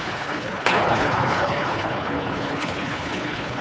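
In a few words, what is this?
hockey puck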